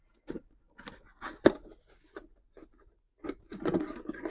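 A rigid cardboard gift box being handled and opened: light taps, one sharp click a little under two seconds in, and paper and card rustling near the end.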